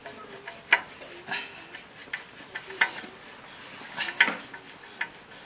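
Scattered sharp metallic clicks and taps from a small screwdriver working the screws on a Honda EB5000 generator's slotted end cover. The loudest click comes about four and a half seconds in.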